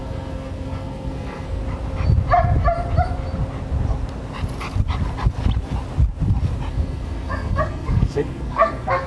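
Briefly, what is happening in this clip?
Dog barking in several runs of short, repeated barks spread through, with pauses between the runs.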